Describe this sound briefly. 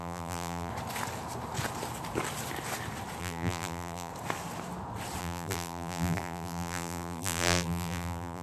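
Footsteps of people walking: a string of irregular steps over a faint steady background.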